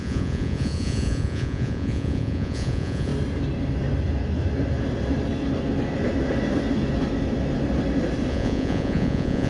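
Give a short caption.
Freight cars rolling past close by: a steady rumble and clatter of steel wheels on rail.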